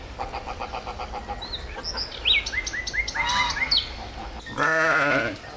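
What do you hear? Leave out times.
Sheep bleating.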